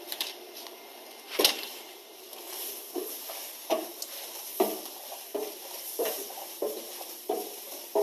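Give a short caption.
Footsteps climbing a staircase.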